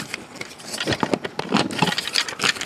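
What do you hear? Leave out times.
Plastic parts and joints of a knockoff Transformers Bumblebee toy clicking and rattling as they are twisted by hand toward car mode.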